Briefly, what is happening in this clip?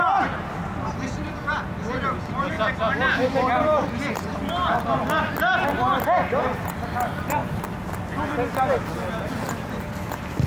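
Men's voices calling and talking across an outdoor football pitch.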